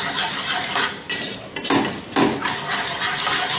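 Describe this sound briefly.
Metal spoon stirring a runny chocolate mixture in a stainless steel bowl, scraping and clinking rapidly against the sides.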